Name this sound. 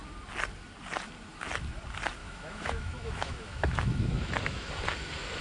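footsteps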